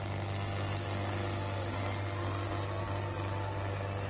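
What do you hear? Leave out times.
Two farm tractors' diesel engines running hard and steady while they pull against each other in a tug-of-war, both under heavy load, making one loud, unbroken low drone.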